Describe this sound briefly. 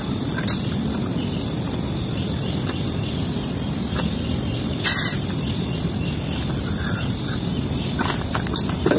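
Steady, high-pitched chorus of insects, an unbroken shrill drone. Scattered light clicks and clinks come from camping cookware and a portable gas stove being handled.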